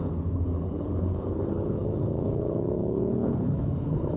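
Honda Transalp 650's V-twin engine pulling away at low speed, its revs climbing for about a second and a half and then dropping suddenly about three and a half seconds in, as at an upshift.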